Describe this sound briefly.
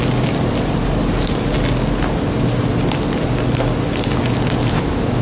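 Metal offset palette knife spreading whipped cream over a sponge cake sheet: faint soft scrapes and a few light clicks as the blade touches down and smooths the cream, about eight in all, spaced irregularly.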